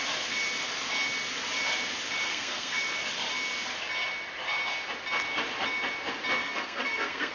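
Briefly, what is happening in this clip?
Level crossing warning bells ringing fast and steadily while a steam-hauled train pulls away over the crossing.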